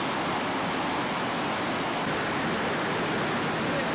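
Loud, steady rush of river water pouring over a weir.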